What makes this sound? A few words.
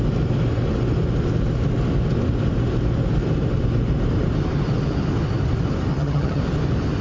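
car interior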